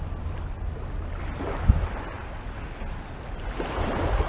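Small waves washing up onto a sandy beach, the wash swelling twice, over a low rumble of wind on the microphone.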